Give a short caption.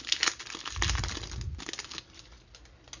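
The plastic wrapper of a Magic: The Gathering Kaldheim collector booster pack being torn open and crinkled.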